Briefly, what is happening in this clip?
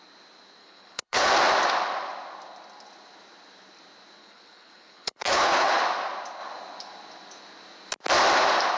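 Handgun fired at an indoor shooting range.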